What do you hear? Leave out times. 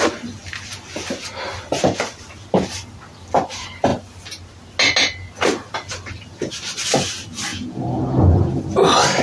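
Irregular knocks, clicks and rustles of handling, as a plate-loaded dumbbell is picked up from a weight bench.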